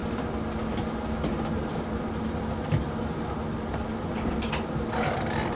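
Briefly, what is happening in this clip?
Steady low background hum.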